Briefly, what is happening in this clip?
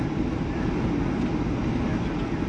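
Steady roar inside an airliner's cabin in flight on approach: engine and airflow noise, heaviest in the low end.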